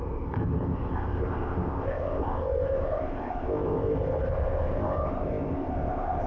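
Hitachi GTO-VVVF inverter of a Tokyu 9000 series electric train whining as the train accelerates, heard from inside the car over the rumble of the running gear: several tones climb steadily in pitch from about two seconds in. There is a single knock about half a second in.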